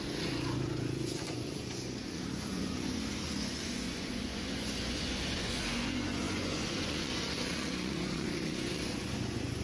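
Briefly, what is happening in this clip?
Motor vehicles, including motorcycles, running past on a street.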